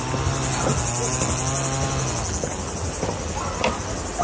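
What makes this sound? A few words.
insects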